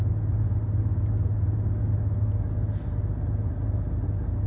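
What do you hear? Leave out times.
Steady low rumble of a 1975 AM General transit bus heard from inside the passenger cabin.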